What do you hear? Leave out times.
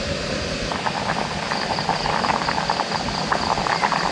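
Insects chirring steadily.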